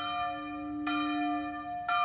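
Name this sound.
church bell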